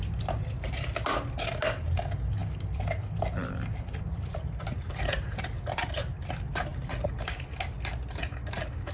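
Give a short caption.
Doberman gnawing a raw pork bone.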